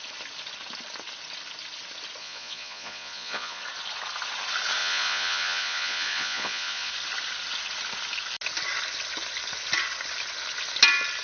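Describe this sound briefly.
Fish pieces frying in hot oil in a metal wok.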